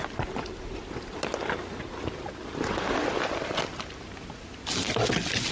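Irregular clicks, scuffs and rustling of someone moving over rock and reaching down into a rock crevice, with a denser run of clicks and scrapes near the end.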